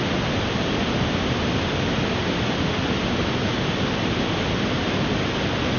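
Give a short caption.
Tiered waterfall cascading over rock ledges: a steady, even rush of falling water.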